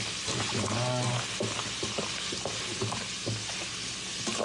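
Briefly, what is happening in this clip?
Baking soda and vinegar fizzing in a stainless steel pot, a steady crackling hiss.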